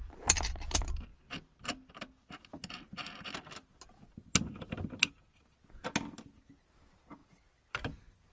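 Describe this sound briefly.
Hand ratchet clicking as bolts on the rear seat mounting are turned.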